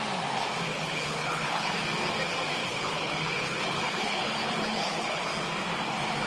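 Several racing kart engines running at speed, their pitch dipping and rising as the karts brake and accelerate through corners.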